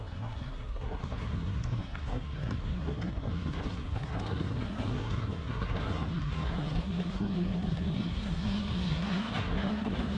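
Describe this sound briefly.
Bicycle's knobby tyres rolling fast over a dirt and gravel track, a continuous hum that wavers with speed under a rush of wind and gravel noise.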